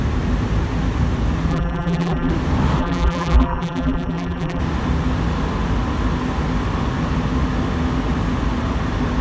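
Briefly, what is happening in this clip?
Interior running noise of a Sydney Trains K-set double-deck electric train at speed, heard from inside the carriage: a steady rumble of wheels on rail with a faint hum.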